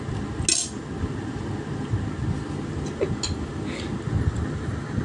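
A spoon scraping and clinking against a plate of biryani a few times, over a steady low rumble.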